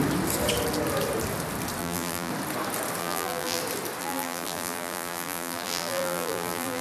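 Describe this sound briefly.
Rain falling on a wet concrete path and puddle, an even hiss of rain with many separate drops ticking.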